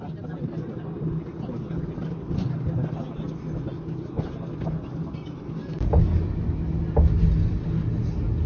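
Cabin noise inside a moving city bus: a steady engine hum with road rumble. About six seconds in, the rumble grows heavier, and a few light knocks come through.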